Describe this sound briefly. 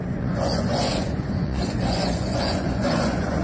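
Arrma Mojave RC truck with an X-Maxx brushless motor on 8S, driving on gravel: tyres spinning and scattering gravel.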